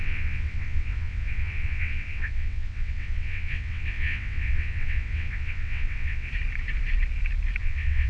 Kranenburgweg, Den Haag - hydrophone rec in the shore
Mic/Recorder: Aquarian H2A / Fostex FR-2LE